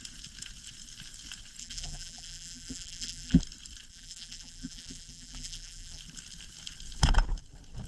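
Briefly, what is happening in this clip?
Underwater sound through a diver's camera: a steady high hiss with muffled water movement and a few faint clicks.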